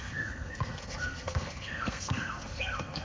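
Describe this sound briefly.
Basketball bouncing and being dribbled on a court: irregular sharp thuds throughout.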